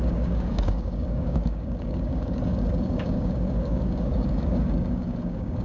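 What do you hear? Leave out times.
HO-scale model train running along its track, heard from a camera riding on the train: a loud rumble with a steady motor hum and scattered sharp clicks.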